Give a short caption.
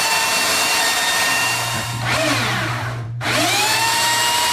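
Ryobi electric power tools working a walnut countertop edge.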